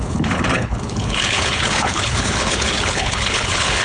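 Boiled crawfish tipped from a perforated aluminum basket into the soak pot, their shells sliding and rattling against each other and the metal in a dense run of small clicks that starts about a second in.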